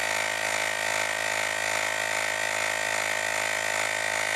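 Battery-powered handheld tyre inflator's small electric compressor running steadily, pumping air into a bicycle tyre. It gives an even, unchanging motor drone with no change in speed.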